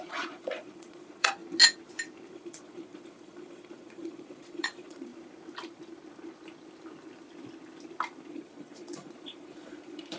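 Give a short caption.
Kitchen handling sounds at the stove: scattered sharp clinks and knocks of a glass jar, glass bowl and metal saucepan as cream is poured into the pot and seasoning added.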